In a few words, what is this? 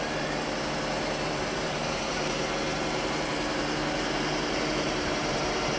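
diesel locomotive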